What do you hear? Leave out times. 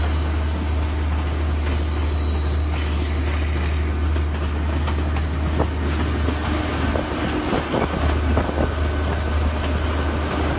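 Passenger train running along the track: a heavy, steady low rumble throughout.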